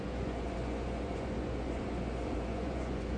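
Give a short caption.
Océ Colorado 1650 UVgel wide-format printer running mid-print: a steady mechanical hum of its fans and drives with a constant whine.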